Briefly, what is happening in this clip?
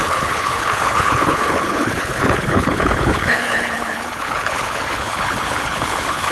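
Motorcycle engine running while being ridden, with a pulsing low note.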